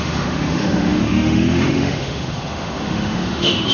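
A car engine running close by, its pitch rising over the first two seconds as it speeds up, then fading.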